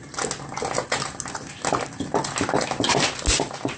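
Cooking oil glugging as it pours from a plastic bottle into a frying pan: an irregular run of short gurgling pops that come faster in the second half.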